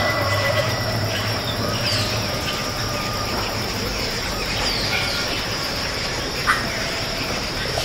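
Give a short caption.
Woodland ambience: assorted birds calling and chirping in short, often falling notes over a steady high-pitched insect drone.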